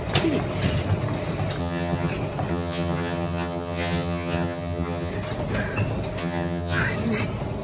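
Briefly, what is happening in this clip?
A woman talking over a steady low mechanical rumble, with scattered knocks and clicks throughout.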